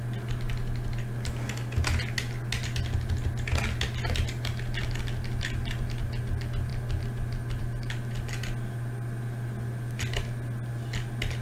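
Irregular clicking and tapping of a computer keyboard and mouse while a spreadsheet is edited, over a steady low hum.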